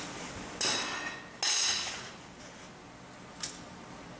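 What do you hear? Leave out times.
Scattered clinks, knocks and scrapes of hand tools on metal as a radiator hose is unclamped and pulled off a diesel generator engine, with a few louder clanks among them.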